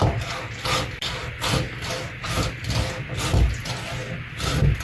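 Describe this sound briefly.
Kitchen knife scraping along a wooden cutting board as it slides between skin and flesh, skinning a raw largescale blackfish fillet.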